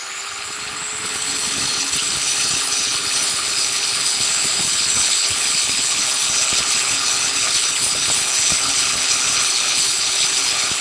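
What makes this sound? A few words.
angle grinder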